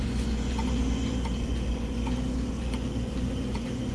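Antique Gustav Becker two-weight wall clock ticking faintly, its pendulum escapement giving small, evenly spaced ticks over a low steady hum.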